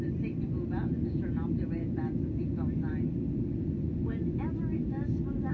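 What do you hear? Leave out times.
Steady cabin noise of a Boeing 737 airliner in flight: engines and airflow making a loud, even low rumble, with faint passenger chatter underneath.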